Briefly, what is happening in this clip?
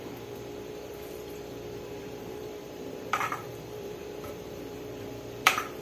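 A spoon knocking against a pot as a moist corn filling is scooped out.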